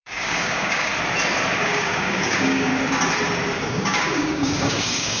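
Automatic hardware packing machine with ten vibratory bowl feeders running: a steady buzz from the vibrating bowls over the clatter of screws and the bagging mechanism, with a loud hiss about five seconds in.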